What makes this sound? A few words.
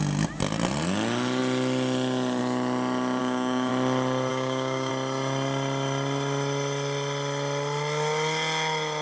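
fire pump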